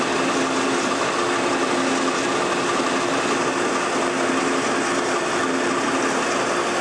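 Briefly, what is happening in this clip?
Kalamazoo AH9AW automatic horizontal band saw running steadily under power, its blade cutting short slugs off bar stock dry, without coolant. A steady machine noise with a few even hum tones.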